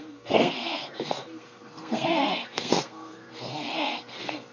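Heavy, noisy breathing of a girl with polymicrogyria during a seizure: three laboured breaths, about one every one and a half to two seconds.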